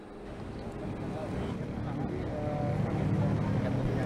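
Roadside background noise of traffic and indistinct voices, growing steadily louder.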